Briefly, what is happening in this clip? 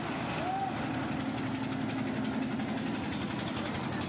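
A small engine runs steadily with an even, unbroken drone, and faint voices can be heard over it.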